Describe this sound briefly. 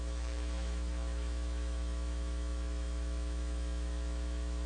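Steady electrical mains hum with a buzzy stack of overtones on the sound system's audio line, unchanging throughout.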